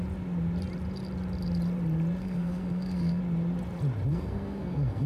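A steady engine drone. Near the end its pitch repeatedly dips sharply and comes back up, about once a second.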